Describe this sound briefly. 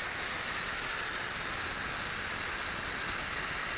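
Airman PDS655 diesel-driven portable screw air compressor running on a test run after its screw airend was serviced. The sound is a loud, steady rushing hiss that does not change.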